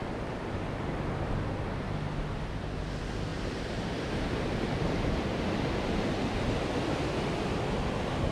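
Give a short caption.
Ocean surf breaking and washing up a sandy beach, a steady rushing noise.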